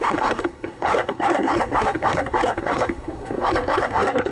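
Airsoft electric rifle firing rapid single shots in several strings with short pauses between them, about five shots a second; each shot is a quick motor whir that rises and falls in pitch, ending in a click.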